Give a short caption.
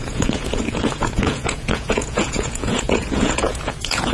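Close-miked eating of filled macarons: crisp shells crunching with each bite, with chewing and wet mouth sounds in between. One of the macarons is rolled in crunchy fruity cereal. Many sharp crunch clicks, with a few clusters of louder crunching.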